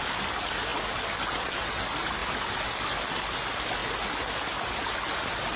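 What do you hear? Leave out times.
Steady rain falling, an even hiss.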